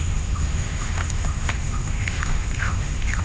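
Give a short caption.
Domestic cat purring close to the microphone: a steady low rumble, with scattered small crackles and clicks over it.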